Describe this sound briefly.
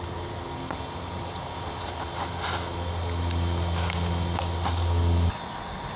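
A small songbird's short, high chip notes, about seven scattered single chips.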